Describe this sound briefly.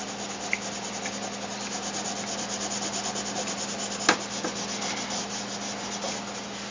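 Pencil shading on sketchbook paper: rapid back-and-forth scratching strokes of the lead across the page.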